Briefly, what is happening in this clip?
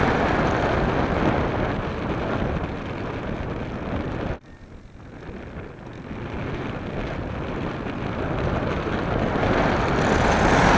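Rushing wind and motor noise of a radio-controlled model airplane in flight, picked up by a keyring camera on the wing.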